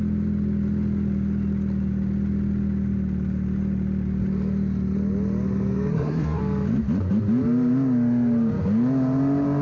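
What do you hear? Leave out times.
Snowmobile engine running under throttle, holding a steady pitch.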